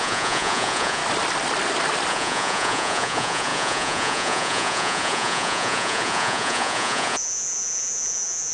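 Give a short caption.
Shallow stream water rushing over rocks.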